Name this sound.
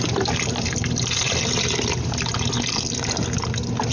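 liquid pouring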